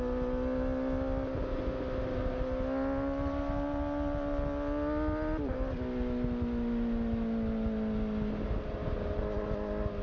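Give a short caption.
Inline-four exhaust note of a 2017 Honda CBR1000RR Fireblade through a Toce Performance Razor Tip exhaust while riding at highway speed.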